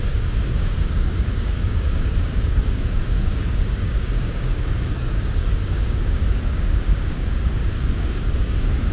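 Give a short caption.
Steady rushing noise with a low rumble underneath, unchanging, with no separate events or rhythm.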